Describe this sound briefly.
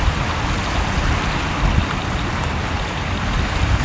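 Outdoor wind-and-water noise of a wide river: wind on the microphone and the wash of the river.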